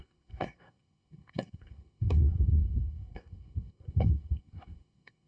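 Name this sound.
clicks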